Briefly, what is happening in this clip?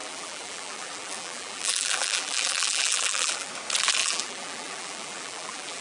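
A scorpion chewing a grasshopper, its exoskeleton crackling and crunching. The crunching comes in two spells of dense crackling.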